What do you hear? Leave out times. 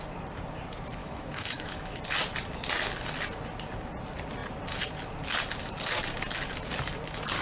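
Trading-card pack wrappers being torn open and crumpled by hand. It comes as a string of short, irregular crinkling and tearing bursts, several of them sharp.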